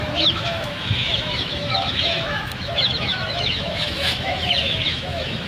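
A chorus of birds chirping continuously, many quick high chirps, with a few lower, shorter calls mixed in.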